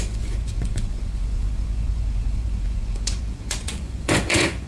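Hands working modelling clay on a paper-covered table: scattered light taps and clicks, with a louder cluster of taps near the end.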